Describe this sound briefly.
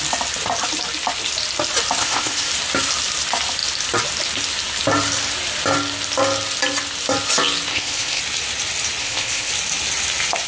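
Potatoes sizzling steadily as they fry in hot oil.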